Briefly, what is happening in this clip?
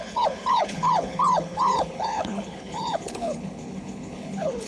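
Four-week-old German Shepherd puppy whining.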